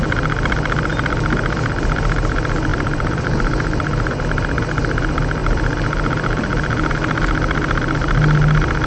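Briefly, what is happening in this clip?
Computer fan running steadily with a low hum.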